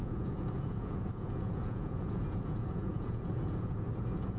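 Steady low rumble of a car driving on a highway, heard from inside the cabin: engine and road noise with no sharp events.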